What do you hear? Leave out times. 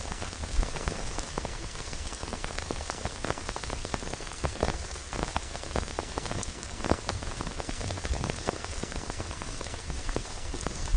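Rain falling on an umbrella overhead: a dense, irregular spatter of drops hitting the canopy, with a steady low rumble underneath.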